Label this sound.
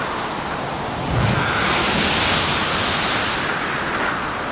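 ocean waves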